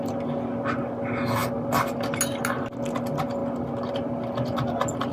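Eating sounds: a metal spoon and chopsticks clinking and scraping against an earthenware pot and a small plate, with scattered light clicks and a few louder ones about one and a half seconds in. A steady low hum runs underneath.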